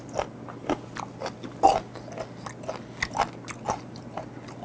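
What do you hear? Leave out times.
Close-miked chewing of unfermented skate nose (hongeo-ko), a crunchy cartilage.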